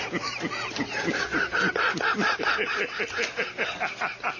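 News anchors laughing uncontrollably: a fast, steady run of short breathy laughs, about four a second.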